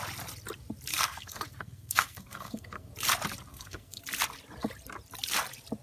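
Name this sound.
footsteps in mud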